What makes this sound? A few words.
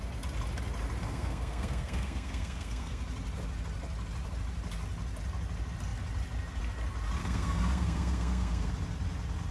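boat engine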